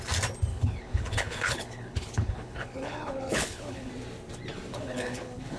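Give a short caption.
Foil trading-card packs and a cardboard card box being handled on a table.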